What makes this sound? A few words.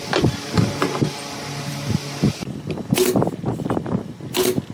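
wood strips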